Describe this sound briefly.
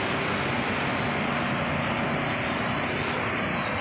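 Food extrusion production line running: a steady machinery roar from extruders, conveyors and a vibrating conveyor.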